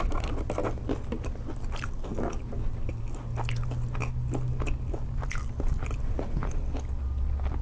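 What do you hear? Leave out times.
Close-miked chewing and crunching of waffle fries, with many short crackles and wet mouth clicks over a steady low hum.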